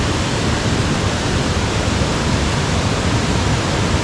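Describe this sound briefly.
Steady rush of a river flowing past.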